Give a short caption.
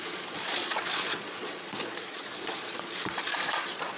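Photo prints being handled and shuffled, a light paper rustle with scattered small clicks and taps as they are put up on a wire grid memo board.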